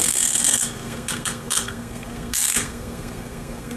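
A dry-erase marker being handled and uncapped at a whiteboard: a short rustle, three light clicks a little over a second in, then a second brief rustle.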